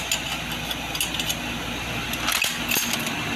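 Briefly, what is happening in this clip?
Metal parts of a dismantled rotary diesel injection pump clinking and tapping against each other and the aluminium basin as they are picked up and handled: irregular sharp clicks in clusters. A steady low hum runs behind them.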